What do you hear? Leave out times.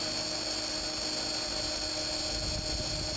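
Align T-Rex 550E electric RC helicopter's brushless motor and rotors, heard from a camera mounted on the helicopter.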